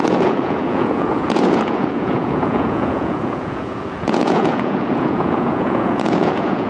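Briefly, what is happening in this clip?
Fireworks display going off: a continuous rumble of booms under rapid crackling bangs.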